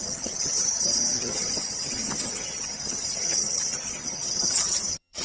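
A steady, high-pitched drone of insects in tropical forest, with faint footsteps on a dirt path. The sound drops out for a moment near the end.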